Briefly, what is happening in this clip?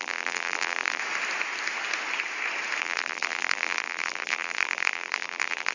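Congregation and clergy applauding: dense, steady clapping from many hands.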